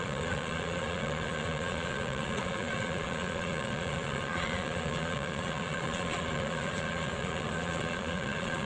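Steady mechanical hum of workshop machinery, even and unchanging, with a few faint taps of tools on metal around the middle.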